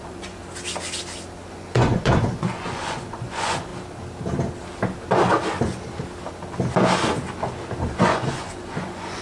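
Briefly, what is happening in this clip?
Hands kneading and shaping a ball of pizza dough on a work surface.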